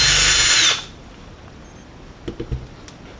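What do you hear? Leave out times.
Ryobi cordless drill with an 11/64-inch bit running at a steady speed with a high whine, boring a hole through a thick cardboard backer board.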